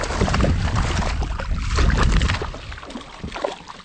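A hooked spotted seatrout splashing and thrashing at the water's surface, loudest in the first two and a half seconds, then quieter splashing as a landing net scoops it from the water near the end.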